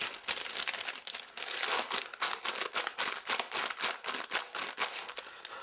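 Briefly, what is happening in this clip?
A small paper packet being torn open and crumpled in the hands.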